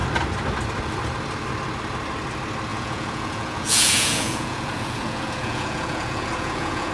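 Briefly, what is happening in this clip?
Autocar Heil rear-loader garbage truck at work.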